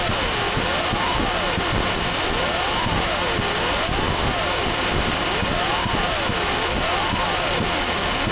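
An emergency-vehicle siren wailing, its pitch sweeping up and down over and over, over a steady background noise.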